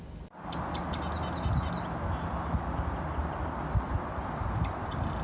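Small birds chirping in quick short calls, clustered about half a second in and again near the end, over a steady rushing outdoor noise.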